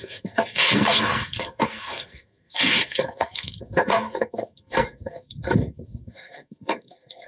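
Handling noise as a heavy spin-on oil filter on a semi-truck is worked by hand against its threaded mount without catching the thread: scattered clicks and scrapes, with two longer scraping rushes about a half and two and a half seconds in.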